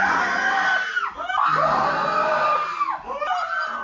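Girls screaming in fright at a ghost prank: three long, high screams one after another, with voices overlapping.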